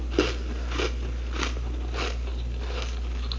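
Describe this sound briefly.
Crunching of packed freezer frost.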